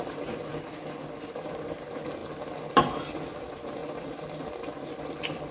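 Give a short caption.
Fish and vegetables simmering in a stainless steel pot on a gas stove, a steady low bubbling.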